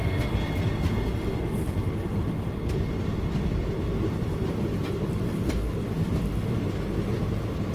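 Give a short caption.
Indian Railways passenger coach of the Koyna Express running along the track, heard from its open doorway.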